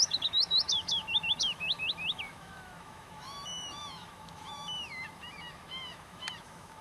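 A small songbird singing: a fast run of sharp, down-slurred notes that falls steadily in pitch over about three seconds, followed by softer, varied chirps and a brief high note near the end.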